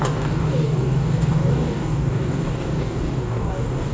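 A few faint clicks of a metal spoon against a plate over a steady low background hum.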